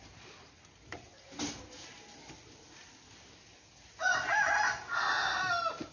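A rooster crows once, a call of about one and a half seconds in two joined parts that falls in pitch at the end, starting about two-thirds of the way in.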